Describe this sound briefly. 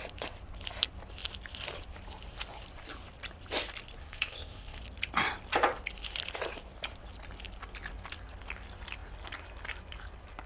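Close-miked eating: a person biting and chewing pieces of whole desi chicken cooked in green masala gravy, eaten by hand, with irregular short crunching and tearing sounds.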